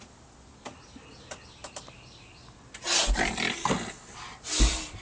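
A child roaring and growling like a monster: two loud, rough roars, the first about three seconds in and the second near the end, after a few light clicks.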